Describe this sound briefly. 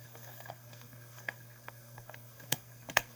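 Knife dicing a bar of kojic soap into small cubes on a metal tin, with the blade clicking against the tin.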